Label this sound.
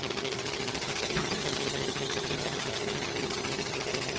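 rug beating machine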